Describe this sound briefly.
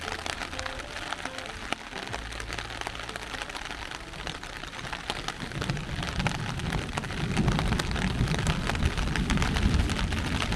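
Heavy rain pelting down, dense with drop impacts.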